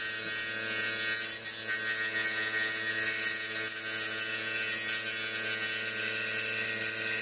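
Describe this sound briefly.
Hegner scroll saw running steadily, its blade stroking rapidly up and down as it cuts a curved outline in a hardwood board. There is a constant motor hum under the hiss of the blade through the wood.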